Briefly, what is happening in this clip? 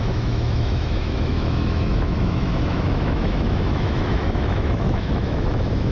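KTM Duke 390's single-cylinder engine running under way.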